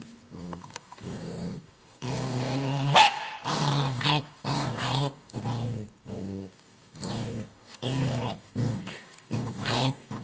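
Small dog growling with a plush toy in its mouth, guarding it from anyone near. The growls come in repeated pulses, softer at first, then louder from about one and a half seconds in at about one a second, one longer growl ending in a quick rise in pitch.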